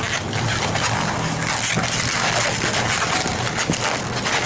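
Inflated green 350 latex twisting balloon being squeezed and twisted by hand into a petal, with steady rubbing and crackling of the latex.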